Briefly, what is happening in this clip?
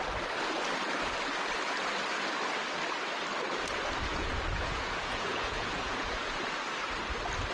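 Shallow river water running over rocks in a riffle, a steady rushing.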